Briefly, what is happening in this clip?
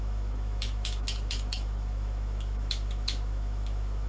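Small sharp plastic clicks as a small white plastic keyboard part is handled and unpacked.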